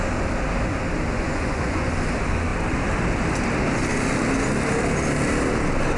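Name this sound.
traffic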